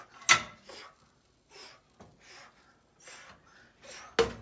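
A few short clunks and knocks from handling an electric oven, its door and wire rack. The loudest comes about half a second in and another near the end, with fainter taps between.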